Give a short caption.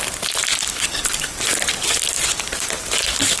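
Crunchy slime studded with small beads being stretched, folded and kneaded by hand, giving a dense run of sharp crackles and pops.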